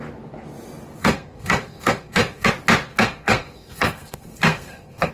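Chef's knife slicing button mushrooms on a plastic cutting board: a quick run of about a dozen sharp knocks of the blade on the board, roughly three a second, starting a little over half a second in.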